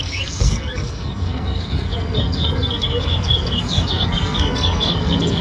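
Caged twa-twa (chestnut-bellied seed finch) singing a fast, continuous run of high twittering chirps and short slurred notes, with no break.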